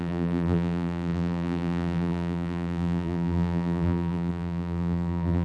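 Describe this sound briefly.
Motorboat engines droning steadily.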